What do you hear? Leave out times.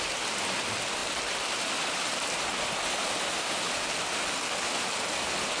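Steady wash of sea surf on a rocky shore, swelling and easing slowly.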